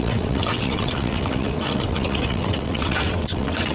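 Close-up chewing of a Chipotle burrito bowl, with a few faint clicks and scrapes among the mouth sounds, over a steady low hum.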